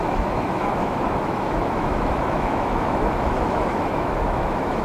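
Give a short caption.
Steady wash of ocean surf at the pier.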